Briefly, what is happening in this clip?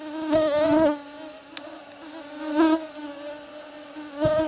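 A flying insect buzzing close to the microphone, swelling and fading over and over as it circles near it. A few soft knocks come in between.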